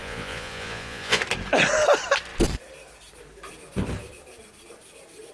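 A brief loud shout from a man's voice, lasting about a second and ending abruptly with a cut, followed by a quiet room with a faint knock or two.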